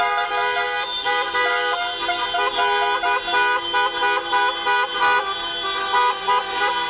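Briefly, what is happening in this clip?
Many car horns honking at once, overlapping steady blasts from a procession of cars.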